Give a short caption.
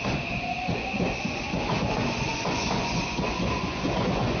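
Odakyu 1000 series electric train pulling away from the platform.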